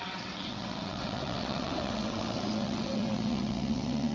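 Fire engine driving past close by, a steady heavy rush of engine noise with a low engine note that climbs slowly in the second half as it speeds up.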